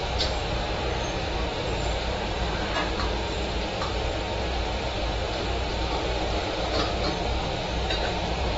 Xinsheng St., Tamsui Dist., New Taipei City - In the restaurant
In the restaurant
New Taipei City, Tamsui District, 新生街3巷27號, 20 August 2015